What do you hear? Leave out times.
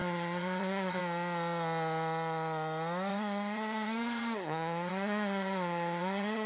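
Top-handle chainsaw cutting through walnut limbs at full throttle, its engine pitch sagging and recovering as the chain loads up in the wood.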